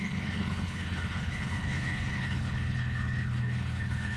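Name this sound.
truck engine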